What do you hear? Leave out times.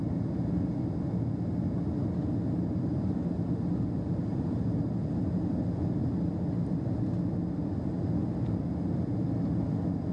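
Steady roar of a Boeing 767-300ER's jet engines and rushing air heard from inside the cabin in climb, low and even, with a faint steady high whine above it.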